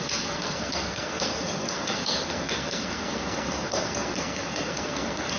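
Baby monkey chewing small pieces of jujube fruit: irregular sharp smacking and crunching clicks, about two or three a second.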